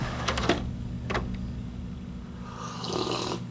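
DVD player's disc tray closing over a low hum, with sharp mechanical clicks about half a second in and again shortly after as the tray draws in and the disc is seated. A short hiss follows near the end.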